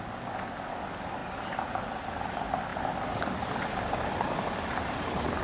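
Steady street noise with a motor vehicle running.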